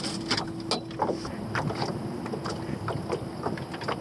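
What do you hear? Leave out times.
Irregular small knocks and taps in a small fishing boat on the water, with a faint steady hum under them.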